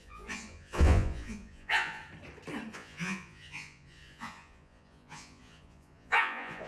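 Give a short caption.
Small puppy barking in short, sharp yaps at irregular intervals.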